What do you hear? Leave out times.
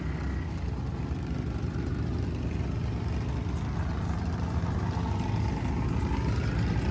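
Off-road vehicle engines running loudly with a steady, heavy rumble.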